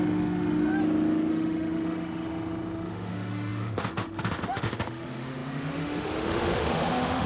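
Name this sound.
car engine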